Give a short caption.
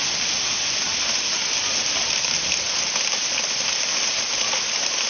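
Heavy rain falling steadily on a paved courtyard: a constant, even hiss of drops striking the pavers.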